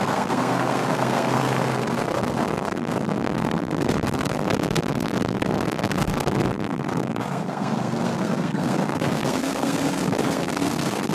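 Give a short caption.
Steady wind and road noise inside a car cruising at highway speed, with a low engine drone underneath.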